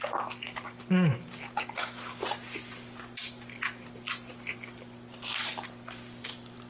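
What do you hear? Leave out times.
Close-up mouth sounds of a person chewing a mouthful of Big Mac burger: scattered wet smacks and clicks.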